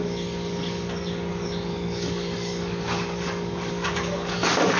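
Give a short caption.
Household items being handled and set down.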